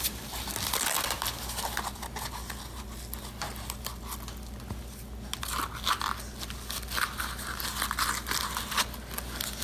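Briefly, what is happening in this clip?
A dog boot with Velcro straps being worked onto a dog's hind paw.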